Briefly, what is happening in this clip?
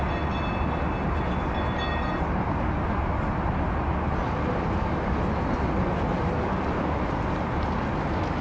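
Streetcar rolling along its rails: a steady low rumble and rattle.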